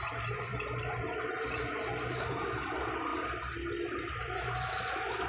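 Small crawler bulldozer's diesel engine running hard under load, with a steady rushing noise, as it pushes soil with its blade. The sound steps up in loudness at the start.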